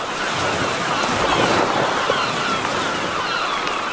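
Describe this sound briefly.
Sea surf and wind on the shore.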